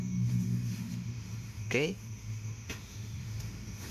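A steady low hum runs throughout, with a cloth faintly rubbing over the plastic top of a motorcycle battery.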